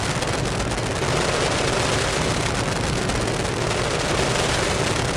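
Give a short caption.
Continuous crackling, rumbling roar that keeps up without pause.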